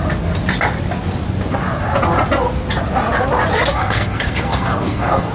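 Domestic chickens clucking faintly, with a few light clicks and one sharper click about half a second in.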